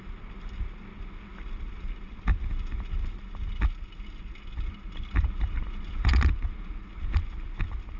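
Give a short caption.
Mountain bike rolling fast down a loose gravel road: tyres crunching over stones and wind buffeting the microphone, with sharp knocks and rattles as the bike jolts over bumps.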